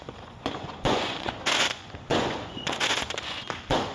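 Neighbourhood aerial fireworks bursting overhead: a string of sharp bangs, about four loud ones and several smaller pops, with crackling in between.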